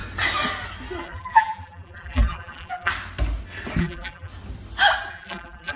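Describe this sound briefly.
A person laughing in short bursts, with a few sharp clicks in between.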